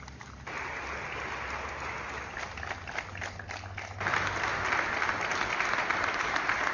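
A large group of people applauding, a dense crowd of clapping hands. It dips briefly just after the start and steps louder about four seconds in.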